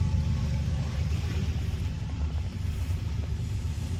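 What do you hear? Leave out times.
Low, steady rumble of a diesel-led double-stack intermodal freight train rolling past, heard from inside a parked car.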